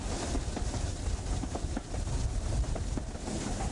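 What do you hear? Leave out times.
BR Standard Class 7 'Britannia' Pacific steam train running, heard from the coach behind the locomotive.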